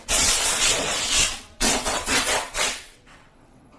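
Rough rubbing noise in several bursts, the longest about a second and a half, stopping about two and a half seconds in.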